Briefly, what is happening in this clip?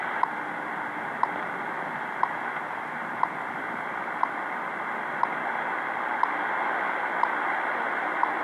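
HamSCI ionospheric test signal received off a WWV shortwave time-signal broadcast.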